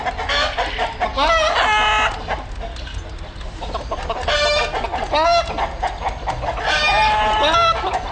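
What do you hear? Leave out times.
Chickens and roosters in a wire cage clucking and calling over and over, with a rooster crowing among them.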